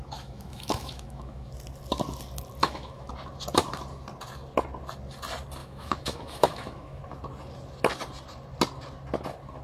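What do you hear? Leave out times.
Tennis rally on a clay court.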